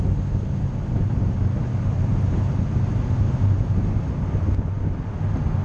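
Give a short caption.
A vehicle's engine running at speed under heavy wind and road noise.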